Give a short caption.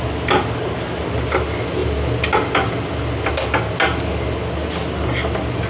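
A few scattered light clicks and taps from hands handling rice-flour dough on newspaper, over a steady low hum.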